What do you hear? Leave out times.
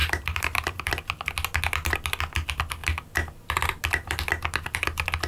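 Fast typing on a Space65 custom mechanical keyboard with lubed HHHH H1 switches, SA Oblivion keycaps and an aluminum plate, set on a deskmat. It is a steady run of keystroke clacks, broken by a few short pauses.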